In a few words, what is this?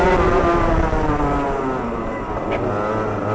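kart engine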